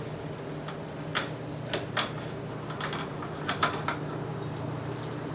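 Block of cheese grated by hand on a metal grater: short, sharp scraping strokes at irregular intervals, with a steady low hum underneath.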